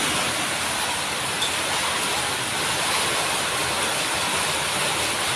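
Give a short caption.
Steady heavy rain, an even hiss of downpour.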